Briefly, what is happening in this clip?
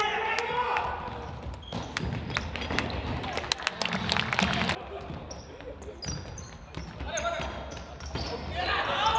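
Futsal ball being kicked and bouncing on a hard sports-hall floor.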